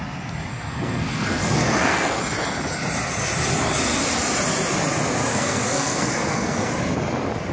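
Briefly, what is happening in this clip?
Boeing 737-800 jet airliner on final approach passing low overhead, its CFM56 turbofan engines growing louder as it nears.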